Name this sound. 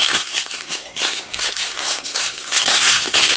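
plastic bag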